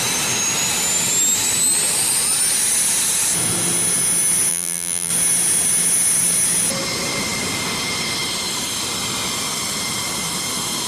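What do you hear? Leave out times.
Fighter jet turbine engines whining on a flight line, with the sound changing abruptly several times.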